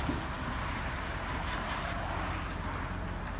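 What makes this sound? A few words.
traffic, diesel engine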